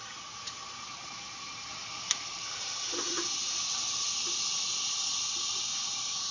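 Handling noise from an EGR valve's metal body and solenoid housing being fitted back together: one sharp click about two seconds in, then a few soft knocks. Under it runs a steady hiss with a faint constant whine, and the hiss grows louder about two and a half seconds in.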